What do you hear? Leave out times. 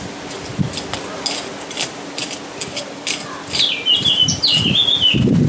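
A small hand hoe scratching and scraping through garden soil.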